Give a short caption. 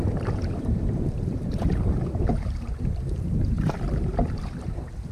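Wind buffeting the microphone in a headwind, over choppy lake water lapping against a canoe's bow.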